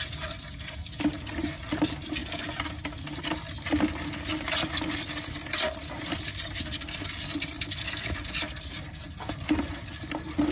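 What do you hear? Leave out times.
A wooden stick stirring live small fish, eels and crabs in a bucket of shallow water.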